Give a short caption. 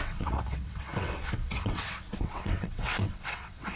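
Hands kneading and punching down risen yeast dough in a plastic bowl.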